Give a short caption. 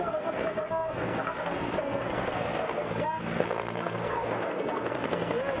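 Bell AH-1S Cobra attack helicopter flying a display pass, its two-blade main rotor beating in a fast, even thud.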